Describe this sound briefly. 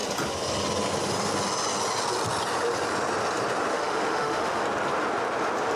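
Model trains running on the track: a steady rattle and clatter of metal wheels over the rails.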